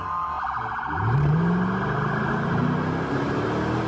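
A police car's siren warbles fast for the first half second. Then a car engine revs up hard, rising steadily in pitch as the car accelerates away.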